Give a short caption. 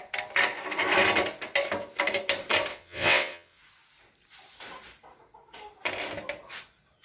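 Chickens clucking on and off, in several irregular bouts.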